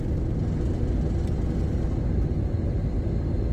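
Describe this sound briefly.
Airbus A320 jet engine noise heard inside the cabin: a steady, loud rumble and whir with a few held tones.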